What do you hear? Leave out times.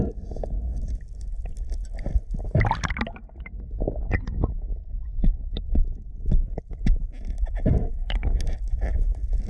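Water splashing and gurgling, with a steady low rumble and many irregular sharp knocks.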